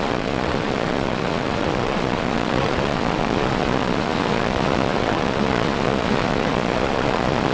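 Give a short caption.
Steady rushing of whitewater river rapids.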